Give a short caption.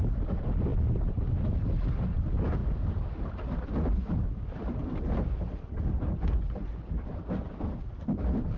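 Wind buffeting the microphone of a deck-mounted camera on a small sailboat under way.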